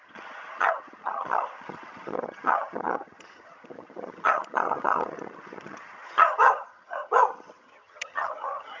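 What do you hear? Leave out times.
Dog barking over and over in short pitched barks.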